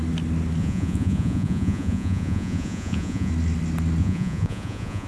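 A motor running steadily with a low, even hum, cutting off suddenly about four and a half seconds in. Faint light clicks sound over it.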